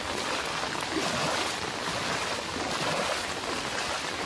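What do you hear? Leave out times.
Heavy monsoon rain falling steadily onto floodwater, an even hiss.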